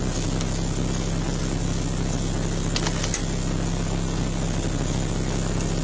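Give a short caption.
Lada Kalina engine idling steadily, heard from inside the cabin, with a few sharp clicks from the heater fan-speed switch.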